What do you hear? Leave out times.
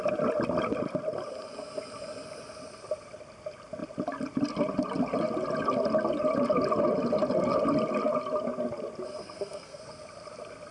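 Scuba diver breathing through a regulator underwater.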